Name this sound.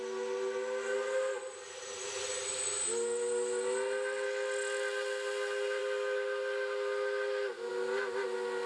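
steam whistle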